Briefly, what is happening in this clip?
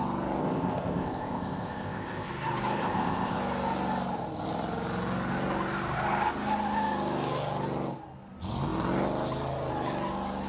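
A car doing donuts: tires squealing steadily while the engine revs hard.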